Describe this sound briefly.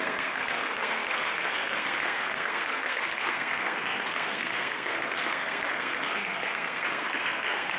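Audience applauding, a dense steady clapping that goes on without a break.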